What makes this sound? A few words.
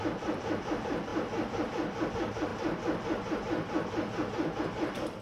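car engine cranking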